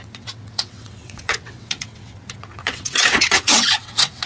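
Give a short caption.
Protective plastic film being peeled off a Perspex acrylic sheet.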